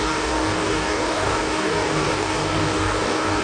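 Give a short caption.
iTera-Pro handheld terahertz health blower running steadily: a continuous hair-dryer-like rush of air with a faint steady hum underneath.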